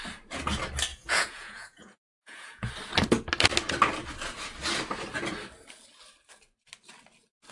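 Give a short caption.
Plastic-wrapped sheets of laser-cut wooden parts and a bundle of wooden strips being lifted out of a cardboard box and set down. Irregular rustling of plastic wrap and knocks of wood against cardboard, broken by two brief pauses.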